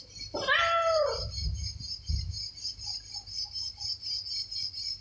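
A cat meows once, loudly, about half a second in; the call rises and then falls in pitch. Behind it, insects chirr in a steady pulsing chorus.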